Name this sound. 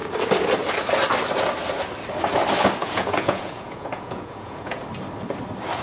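paper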